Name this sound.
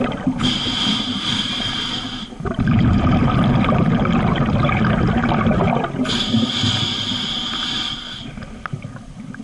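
scuba regulator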